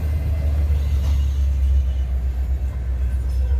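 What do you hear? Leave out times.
Covered hopper cars rolling slowly past in a low, steady rumble.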